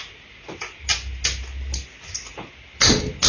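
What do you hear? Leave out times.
Ratcheting gear wrench clicking in quick, irregular runs as the intake manifold bolts are loosened, with light metal taps of the tool against the engine.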